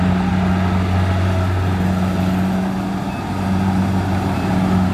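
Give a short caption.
Kubota DC70 rice combine harvester's diesel engine running steadily under load while the machine cuts and threshes standing rice, with the noise of its cutting and threshing machinery over the engine hum.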